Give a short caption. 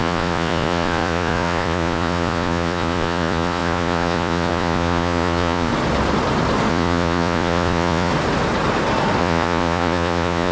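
Daewoo BH115 bus's diesel engine idling steadily.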